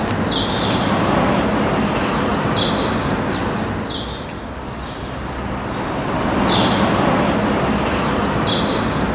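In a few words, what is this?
bird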